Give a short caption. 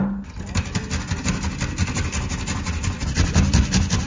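Garlic cloves rubbed quickly up and down a stainless-steel hand grater standing on a wooden cutting board: a fast, even run of rasping strokes.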